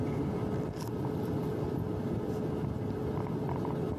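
Airliner cabin noise in flight: a steady low rumble of engines and airflow with a constant hum tone running through it, and a brief knock about a second in.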